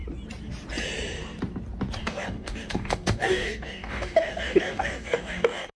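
Dry cat kibble clicking and rattling against a plastic bowl and feeder tray as a cat eats, a rapid run of sharp clicks that gets louder and denser towards the end, with soft human laughter mixed in. It cuts off abruptly just before the end.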